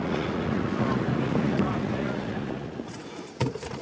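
Steady wind and outdoor noise while walking with the camera. About three seconds in, it gives way to a few sharp clicks and a knock inside the parked car, with keys jangling.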